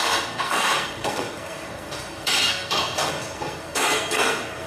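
Kitchen dishes and metal pots clattering as they are handled and set down: a string of knocks and clanks, some ringing briefly. The sharpest are two clanks about a second before the end.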